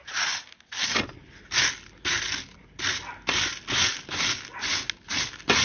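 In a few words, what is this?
gravel sifting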